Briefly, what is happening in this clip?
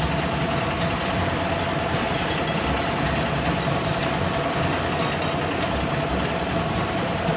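Portable concrete mixer with a lift hoist, its engine running steadily.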